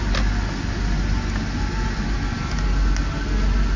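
BMW 256S5 (M54B25) 2.5-litre inline-six idling steadily, heard from inside the car's cabin as a deep, even hum. Two light clicks sound over it, about half a second in and about three seconds in.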